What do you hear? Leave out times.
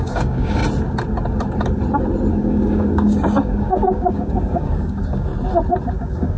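Roosting hens settling for the night, making soft, low clucks.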